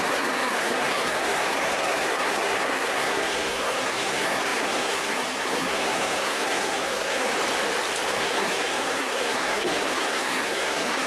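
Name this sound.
stream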